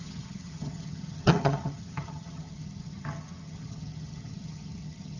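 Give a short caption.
Crepe batter hitting a hot oiled crepe pan.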